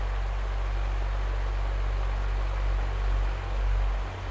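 Electric fan running: a steady low hum under an even rush of air, with two brief dips in level near the end.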